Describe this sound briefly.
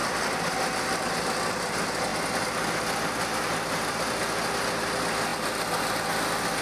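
87-model Fiat diesel tractor running steadily under load, driving a guar thresher, mixed with the thresher's own steady churning as stalks are fed in.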